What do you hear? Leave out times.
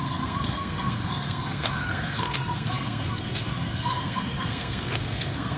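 Sugar cane being bitten and chewed, heard as scattered sharp crunches and cracks over a steady rushing background noise.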